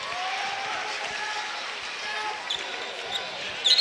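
Basketball arena ambience during live play: a steady crowd murmur with scattered faint voices and the sounds of play on the hardwood court.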